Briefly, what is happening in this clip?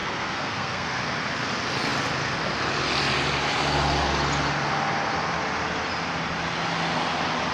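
Steady road traffic noise, swelling a few times as vehicles pass.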